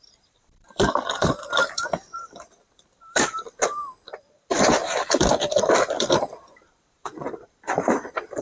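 Stiff green palm leaves being handled and torn: irregular clusters of crackling rustles with a few sharp knocks, separated by short pauses.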